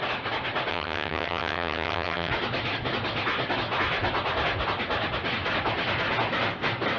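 Train running by with a loud, steady noise of wheels on the rails. Near the end its horn starts, a chord of several steady notes.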